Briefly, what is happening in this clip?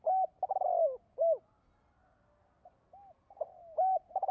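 Spotted dove calling, the decoy call used to rouse wild doves. It gives runs of short coos with brief pauses between the runs, and some sharp clicks are mixed in.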